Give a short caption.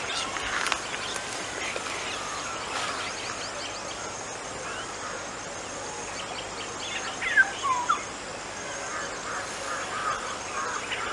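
Black-hooded oriole calling: a short two-part whistled call that glides down and ends in a little hook.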